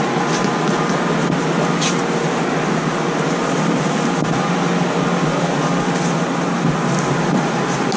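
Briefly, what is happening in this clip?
Hands working over a guinea pig cage: fleece liners and loose hay being brushed, pulled and shifted, with a dozen or so short clicks and knocks from handling the cage parts.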